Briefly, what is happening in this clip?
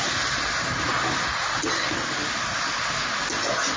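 Grated carrots frying in ghee in a metal kadai, with a steady sizzle. A metal spatula stirs them, with a few sharp knocks and scrapes against the pan.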